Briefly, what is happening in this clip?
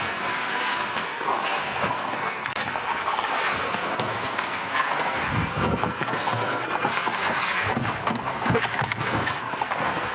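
Hockey skates carving and scraping across the ice close to the microphone.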